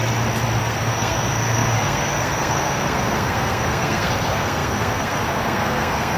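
Woodland ambience: a steady, thin high-pitched insect drone over a low hum that drops away about two seconds in.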